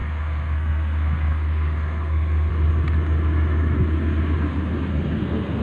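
Steady low rumble and hiss of road traffic on a toll road.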